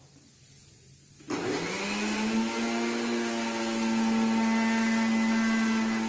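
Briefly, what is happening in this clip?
Electric mixer grinder (mixie) with a small steel jar: a few knocks as the jar is set on the base.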